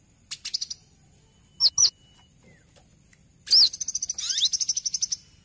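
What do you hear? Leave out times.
Female brown-throated sunbird calls used as a lure.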